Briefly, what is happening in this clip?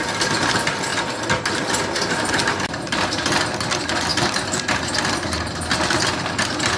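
Homemade bevel-gear box of a pedal drive spun fast by hand, its gears and shaft meshing with a rapid, steady clatter and a faint whine as the propeller shaft turns.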